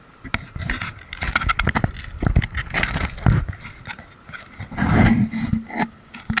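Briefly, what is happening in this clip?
Freshly caught fish being handled on stones.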